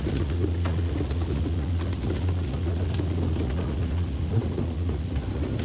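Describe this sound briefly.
Steady low drone of a fishing boat's engine under the continuous hiss and splash of water sprayed onto the sea from sprinklers along the hull.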